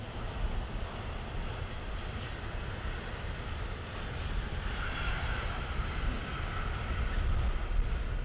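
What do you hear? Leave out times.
Intermodal freight train of semi-trailers on pocket wagons rolling past at speed: a steady rumble with rapid clatter of wheels on the rails.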